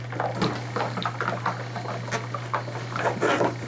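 Trousers being handled on an ironing board: light scratchy rustles and small knocks as hands smooth the fabric and the steam iron is taken up and set on the seam, with a louder clatter near the end. A steady low hum runs underneath.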